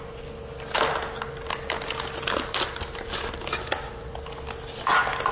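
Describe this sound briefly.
Paper and plastic kit items, a two-sided dental bib among them, crinkling and rustling as they are handled and set into a plastic tray. The sound comes in scattered short bursts with a few light knocks.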